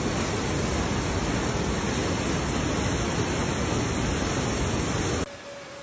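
Rushing of a flooded river that has burst its banks: a loud, steady wash of churning water. It cuts off sharply about five and a half seconds in and gives way to a much quieter steady hiss.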